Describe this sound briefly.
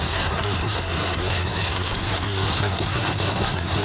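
Wood lathe running with a steady motor hum while a skew chisel cuts the spinning wooden spindle, a continuous rough scraping and shaving of the wood with small irregular catches.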